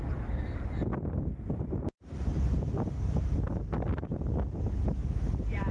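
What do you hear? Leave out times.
Wind buffeting a camera microphone outdoors.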